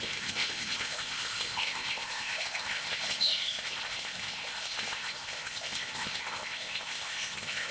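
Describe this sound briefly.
Water falling from a spout into a koi pond, a steady splashing and trickling.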